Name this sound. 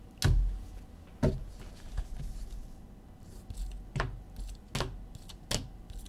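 card holders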